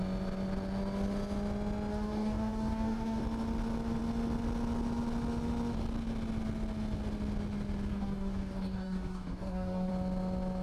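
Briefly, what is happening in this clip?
Suzuki GSX-R 1000 inline-four engine running at highway cruising speed, over steady wind and road noise.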